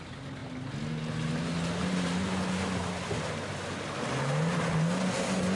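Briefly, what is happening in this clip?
Small four-wheel drive's engine revving as it drives through a shallow river, with water splashing and churning around the wheels.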